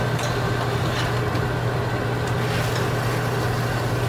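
Stove fan running on low, a steady hum, with a few light clicks of a fork turning Canadian bacon slices in a metal frying pan.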